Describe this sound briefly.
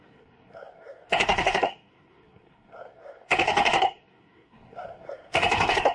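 Gecko chirping.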